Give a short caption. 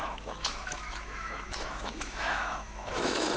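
Close-up eating sounds: wet chewing clicks.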